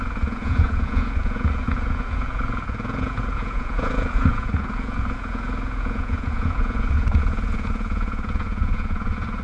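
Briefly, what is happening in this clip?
Dirt bike engine running at steady revs while the bike rides a rough trail, heard from a helmet-mounted camera. Under it are heavy wind buffeting on the microphone and scattered clatter from bumps.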